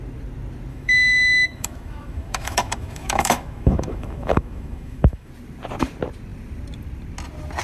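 Multimeter continuity buzzer giving one steady beep of about half a second, about a second in, as the test probes bridge a line of the scanner's flat ribbon cable: the sign of an unbroken conductor. Then several sharp clicks and knocks of the probes and cable being handled, the loudest about two-thirds of the way through.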